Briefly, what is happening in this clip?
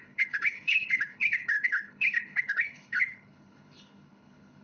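Yellow-vented bulbul singing: a single note.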